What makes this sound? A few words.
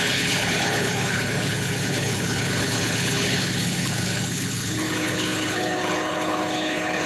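freight train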